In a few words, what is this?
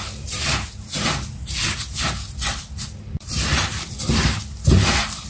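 kneading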